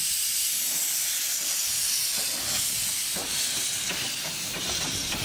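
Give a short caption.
Miniature 15-inch gauge steam locomotive hissing steadily as steam blows from its open cylinder drain cocks.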